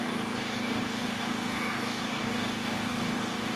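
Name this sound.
fire truck engine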